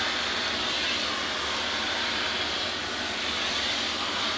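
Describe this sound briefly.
Vacuum cleaner running steadily, its brush nozzle on the hose being drawn over a cat's fur: a constant motor whine with a rushing suction hiss.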